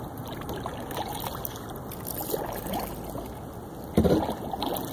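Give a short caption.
Kayak being paddled on calm water.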